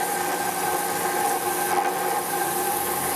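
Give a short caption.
Vertical belt sander running while small aluminium tabs are pressed against the belt to grind and smooth their edges, a steady hum under the grinding.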